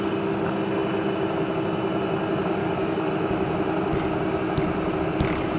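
Steady workshop machinery hum, holding a few even tones, with several light clicks and one sharper metallic knock in the second half.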